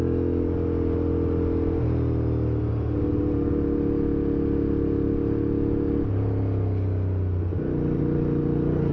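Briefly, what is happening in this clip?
Ducati motorcycle's engine running under way.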